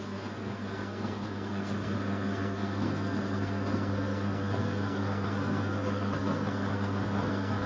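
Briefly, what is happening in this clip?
Candy Superautomatic 98 vintage washing machine running.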